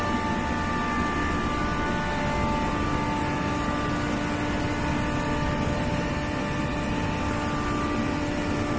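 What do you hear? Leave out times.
Steady, loud din of running machinery in a ship's pump room, pumps and a compressor.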